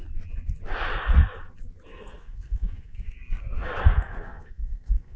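Heavy breathing: long, breathy exhales a few seconds apart, over a low rumble.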